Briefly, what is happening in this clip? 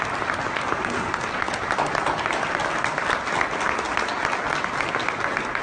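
A large audience applauding steadily, hundreds of hands clapping.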